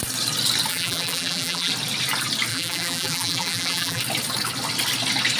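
Whole boiled chicken eggs frying in hot oil in a wok: steady sizzling with fine crackling spatter.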